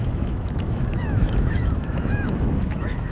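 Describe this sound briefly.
Steady low rumble of wind on the microphone over open water, with several faint, short bird calls scattered through it.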